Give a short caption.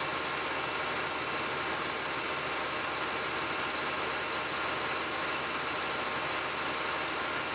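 Bacharach diesel injection pump test stand starting up and running a VE rotary injection pump fitted with PowerJet injectors, a steady mechanical buzz and whine during a fuel-flow test.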